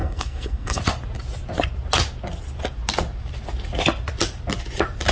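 Tarot cards being shuffled and handled: a faint run of irregular soft clicks and taps, a few sharper than the rest.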